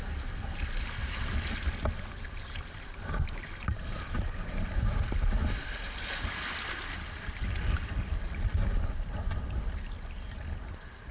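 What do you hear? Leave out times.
Waves washing and sloshing over jetty rocks at the waterline, with a few sharp knocks standing out from the wash.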